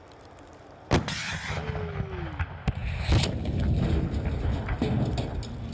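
RPG-7 rocket-propelled grenade fired with a sharp blast about half a second in, the rocket flying off with a whine that falls in pitch. Then comes another sharp crack, a louder blast just after it, and a low rumble under it all.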